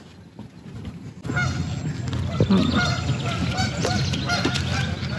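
A flock of ducks calling repeatedly with short honking calls, starting suddenly about one and a half seconds in, over a steady low rumble.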